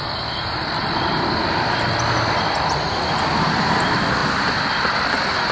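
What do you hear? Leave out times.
Night insects, crickets among them, chirping in a steady high chorus, with short bursts of rapid chirps now and then.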